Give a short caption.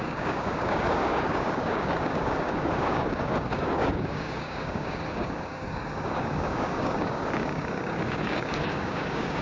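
Motorcycle running at road speed, with wind rushing over the on-bike camera microphone and the engine's low steady drone underneath.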